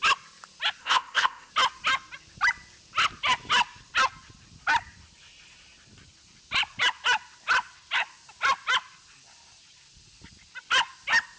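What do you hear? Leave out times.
Small dog barking at an animal hiding in a burrow.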